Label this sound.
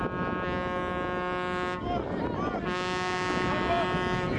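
horn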